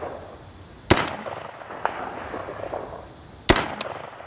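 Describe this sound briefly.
An M4 carbine in 5.56 mm fired in slow, aimed single shots.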